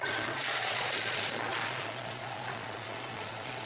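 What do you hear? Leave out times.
Tomra T-83 HCp reverse vending machine taking in drink containers: a steady motor hum under repeated clatters and knocks as cans and bottles are fed into the intake.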